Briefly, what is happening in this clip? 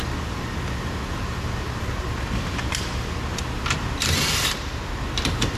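Cordless power driver with a 10 mm socket whirring in four short bursts as it spins off the side mirror's mounting nuts inside the door, over a steady low shop hum.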